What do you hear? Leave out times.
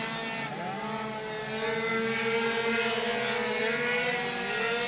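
Several small two-stroke racing scooter engines running at once, their overlapping whines rising and falling as riders work the throttles and ride past while forming the starting grid.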